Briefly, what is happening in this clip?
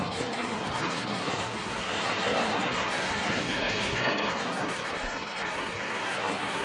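Ocean surf.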